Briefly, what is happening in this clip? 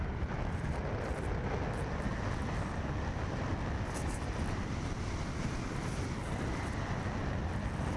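Steady wind rush buffeting the microphone of a keychain camera strapped to an RC glider in flight.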